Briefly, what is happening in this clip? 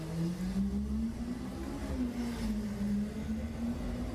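Lamborghini Aventador SV Roadster's V12 with a Capristo exhaust holding a steady note.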